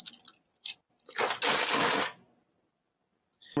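Ice cubes clinking into a tall glass: a few light clicks, then a rattle lasting about a second near the middle.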